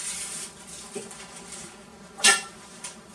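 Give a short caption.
Kitchen knife chopping a Japanese long green onion on a wooden cutting board.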